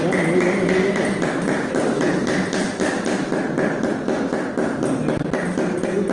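Table tennis balls clicking sharply on tables and bats, a run of about four clicks a second through the middle, over a murmur of voices in the hall.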